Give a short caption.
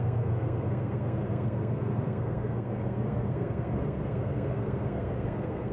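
A train running past steadily, with a strong, steady low engine hum and rolling rail noise that holds at much the same level.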